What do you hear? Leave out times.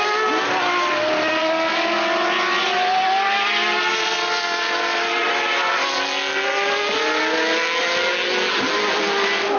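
Several open-wheel racing cars (ex-Formula One and Champ Car single-seaters) driving through a corner, their high-revving engines overlapping, each falling in pitch on the way in and rising again as it accelerates away.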